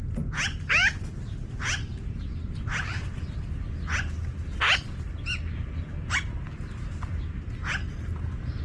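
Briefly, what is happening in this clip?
Magpies calling.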